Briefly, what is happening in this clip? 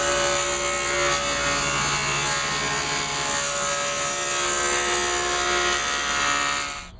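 Electric hand sander running steadily on a plywood panel, with a few fixed motor tones over the sanding noise.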